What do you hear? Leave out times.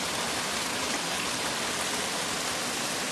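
Mountain spring water pouring from a pipe outlet into a stone pool, with more water running over the pool's low weir: a steady splashing rush.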